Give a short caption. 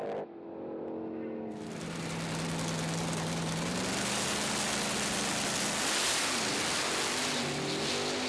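Supercharged drag cars' engines running hard down the strip, a loud, steady, pitched drone.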